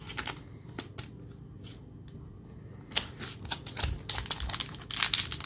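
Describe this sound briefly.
Foil Pokémon booster pack wrapper being torn open and crinkled.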